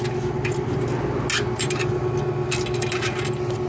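A few light metallic clicks and taps from a wrench and metal engine parts being handled, over a steady low hum.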